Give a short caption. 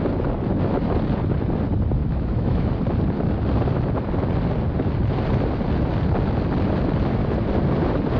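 Wind buffeting the camera's microphone: a loud, steady rumble of noise with no break.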